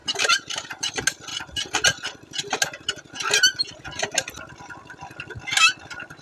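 Irregular metallic clinks and knocks, several a second and uneven, as a small diesel water-pump set and its cast-iron hand pump are handled before starting. A faint steady hum lies underneath.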